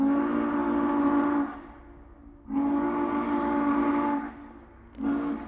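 Norfolk & Western 611 steam locomotive whistle sounding several notes at once: two long blasts, then a short one about five seconds in. This is the opening of the long-long-short-long grade-crossing signal.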